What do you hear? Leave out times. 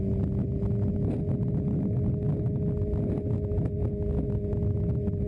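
Motorcycle engine running at a steady cruise under low wind rumble, as picked up by an action camera worn on the rider's back.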